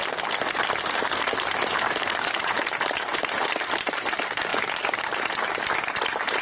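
A crowd applauding: many people clapping their hands together, dense and steady.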